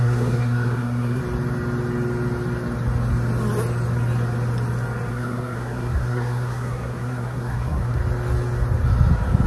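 Steady buzzing hum of a mass of honeybees clustered on a bee package, with a low rumble coming in near the end.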